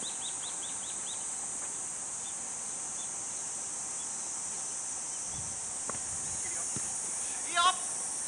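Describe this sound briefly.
Steady high-pitched drone of summer insects.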